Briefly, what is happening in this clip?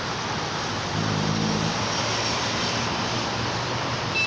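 Steady road traffic noise.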